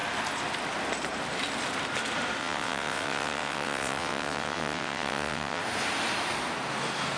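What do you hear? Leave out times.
City street traffic noise with a double-decker bus engine running, its low hum coming and going, and indistinct voices at times.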